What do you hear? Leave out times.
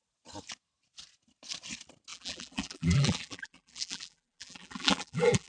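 A horse and a small dog scuffling in dry sandy dirt. Hooves and feet crunch and scuff in irregular bursts, mixed with short animal noises.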